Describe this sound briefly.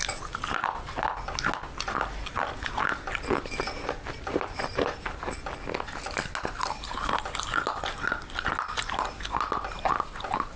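Close-miked crunching and chewing of pieces bitten off a small unglazed fired-clay pot: a dense, irregular run of sharp cracks and gritty crunches.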